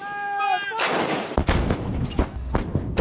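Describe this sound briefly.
Howitzer firing.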